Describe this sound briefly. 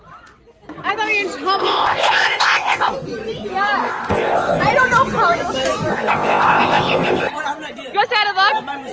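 Chatter of several people talking over one another.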